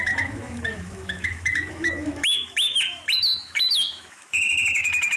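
Malaysian pied fantail (Rhipidura javanica) singing: quick squeaky chirps, then a run of loud, sharply rising whistled notes about halfway through, ending in a fast high trill of about a second. A low background hum sits under the first half and stops as the whistles begin.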